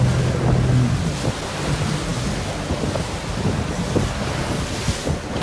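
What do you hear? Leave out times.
A small jet boat under power through river rapids.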